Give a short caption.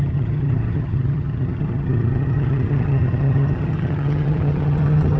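Motorcycle engine running while the bike is ridden, heard from on board. The engine note is steady, with a few abrupt shifts.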